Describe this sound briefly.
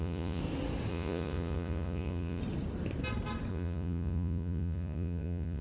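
Motorcycle engine and street traffic rumbling steadily through slow traffic.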